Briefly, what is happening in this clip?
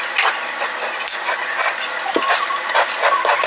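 Steel trowel spreading and scraping tile mastic on the wall for a hexagon mosaic backsplash: an irregular run of short scrapes and clicks.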